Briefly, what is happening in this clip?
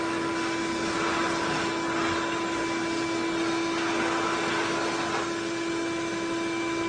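Ridgid 16-gallon wet/dry shop vacuum running steadily, with a constant motor whine and rushing air through the hose. Occasional clicks and clatters come from wood shavings and debris being sucked up off the concrete floor.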